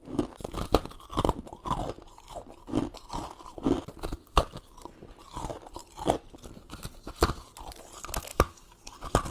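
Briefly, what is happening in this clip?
Mouth chewing and crunching frost ice: a dense, irregular run of crisp crunches and bites, with no pause.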